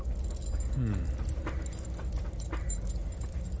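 A man's low, falling 'hmm' about a second in and again at the end, over a steady low ambient rumble and a light metallic jingling, like small metal links moving.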